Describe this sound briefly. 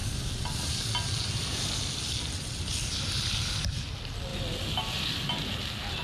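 Fish and prawns sizzling in oil on a large iron griddle pan over a wood fire, a steady hiss. A metal spatula scrapes and clicks against the pan several times.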